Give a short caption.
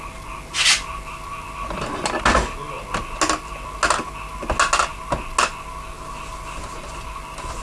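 Scattered light clicks and knocks of hands handling plastic parts inside an open inkjet printer.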